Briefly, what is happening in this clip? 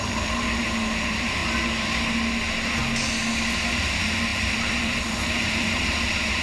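Jet ski engine running at speed over open water, a steady high drone over a constant rush of noise.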